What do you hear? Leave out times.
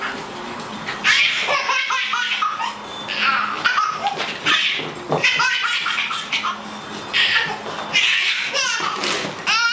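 Baby belly-laughing in repeated fits.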